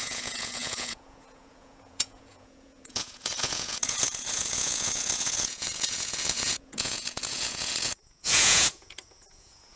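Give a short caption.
Plasma cutter cutting through steel angle iron and plate.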